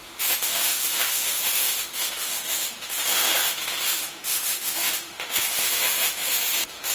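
Electric arc welding on a steel I-beam: an uneven crackle that starts about half a second in and keeps going, with a few brief breaks.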